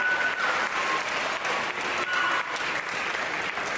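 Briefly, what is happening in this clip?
Audience applauding, with a few brief whistles or shouts early on.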